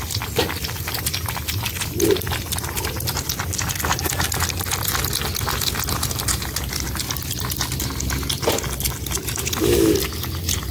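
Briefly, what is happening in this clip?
Several puppies lapping milk from a metal bowl: a dense, irregular run of quick wet licking clicks over a steady low rumble, with a few brief soft low sounds scattered through.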